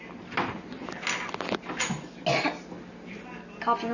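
Plastic LEGO pieces clicking and knocking as they are handled, with a quick run of small clicks about one and a half seconds in and a few louder short knocks around it.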